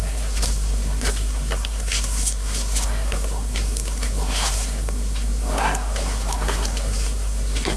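Close-miked eating sounds: wet chewing and small mouth clicks, with fingers squishing rice into fish curry on the plate, over a steady low hum.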